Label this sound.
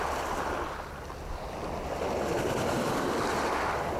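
sea waves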